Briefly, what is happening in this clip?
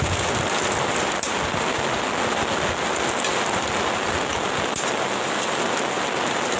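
Steady rain falling.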